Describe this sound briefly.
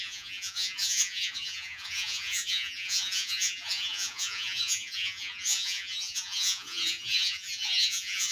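A flock of budgerigars chattering together: many short, overlapping warbling calls and chirps, with no pause, at an even loudness.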